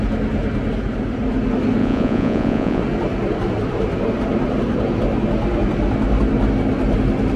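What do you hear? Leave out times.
O gauge model trains running on three-rail track: a steady rolling rumble of wheels on the rails and hum of their motors, swelling several times as trains pass close by.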